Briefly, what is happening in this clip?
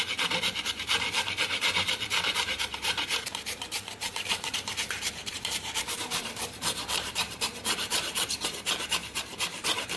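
A carrot being grated on a small flat metal hand grater, with repeated rasping strokes of the carrot against the grater's teeth.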